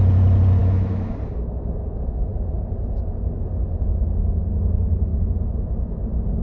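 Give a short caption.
A GM 5.3-litre V8 through an MBRP Armor BLK 3-inch dual middle side-exit cat-back exhaust, heard at the tailpipes while driving.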